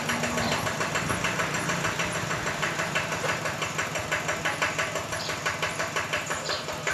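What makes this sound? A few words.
engine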